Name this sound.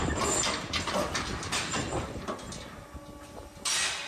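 cattle chute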